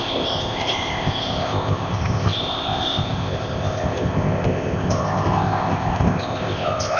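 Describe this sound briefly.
Indoor basketball game sounds in a large, echoing gym: the ball bouncing on the court.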